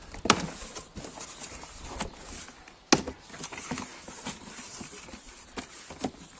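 Cardboard box being opened by hand: the tape is slit and the flaps and packing rustle and scrape. Sharp knocks come about half a second in and again about three seconds in.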